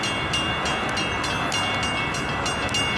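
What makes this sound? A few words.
railroad bell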